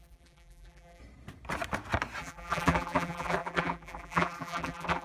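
Cardboard gasket box and the rubber intake manifold gaskets inside it being handled, a dense run of crinkles, rustles and light taps that starts about one and a half seconds in.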